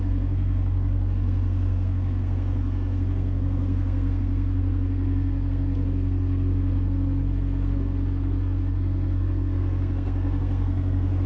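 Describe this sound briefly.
Narrowboat's diesel engine running steadily at cruising speed, heard from the stern.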